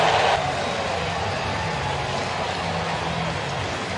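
Ballpark crowd cheering steadily just after a home run, an even wash of many voices.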